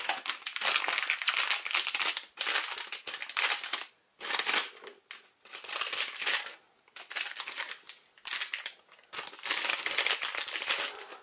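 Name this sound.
foil bag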